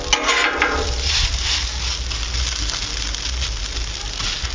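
Shredded hash browns sizzling on a hot Blackstone flat-top griddle, with metal spatulas scraping and clicking on the steel plate a couple of times near the start and again near the end.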